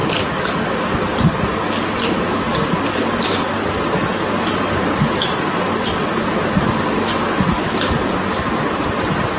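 Eating by hand: rice mixed with mutton curry squished between the fingers on a plastic plate, along with chewing and lip smacks. These come as scattered, irregular wet clicks over a steady background hiss.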